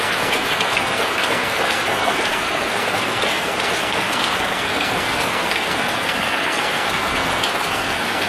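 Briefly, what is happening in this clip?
Heavy rain falling steadily on a corrugated metal roof and concrete walls: a constant hiss of dense drops that keeps the same strength throughout.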